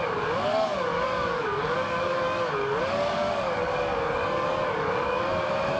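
FPV quadcopter's brushless motors and propellers whining, the pitch dipping and rising several times with throttle changes during the first three seconds, then holding steadier.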